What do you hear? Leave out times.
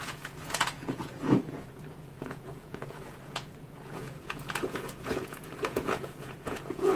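Handling noise from a Louis Vuitton Speedy 25 Damier Ebene handbag and a nylon pouch: rustling and light taps as the bag's top zipper is drawn open.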